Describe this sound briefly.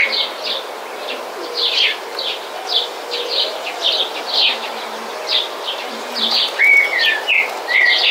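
Common starling singing.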